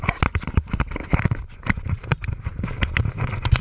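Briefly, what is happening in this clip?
Handling noise on the camera's microphone: irregular knocks, clicks and scrapes as the camera is moved around and repositioned by hand.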